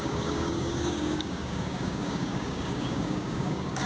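Steady street traffic noise, with a short click near the end.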